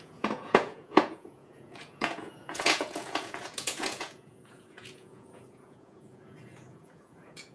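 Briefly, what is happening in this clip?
Handling noise from unpacking an angle grinder stand: plastic bags crinkling and metal and plastic parts clattering and knocking as they are set down on a wooden table. The knocks come irregularly.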